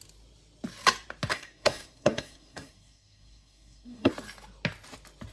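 A spoon knocking and scraping against a bowl and foil cups while spooning out a fish curry mixture: a handful of short sharp clinks in two groups.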